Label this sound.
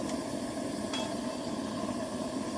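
oil burner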